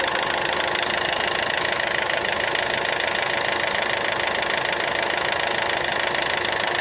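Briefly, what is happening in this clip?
Clark S30D forklift's Isuzu diesel engine idling steadily.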